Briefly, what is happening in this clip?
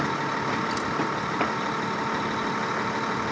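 Truck-mounted concrete pump running steadily: diesel engine noise with a constant whine, broken by a few sharp knocks at irregular intervals.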